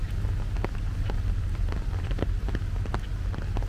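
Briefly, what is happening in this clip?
Steady rain falling, with many close, sharp drop taps over an even hiss and a steady low rumble underneath.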